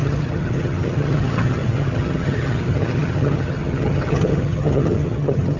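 Car driving slowly over an unpaved dirt road, heard from inside the cabin: a steady low rumble of engine and tyres, with a couple of light knocks past the middle.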